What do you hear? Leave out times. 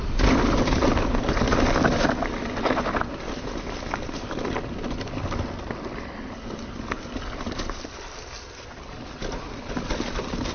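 Mountain bike descending a dirt trail: a steady rush of wind on the camera microphone mixed with tyres on dirt and the bike rattling, with a few brief lulls.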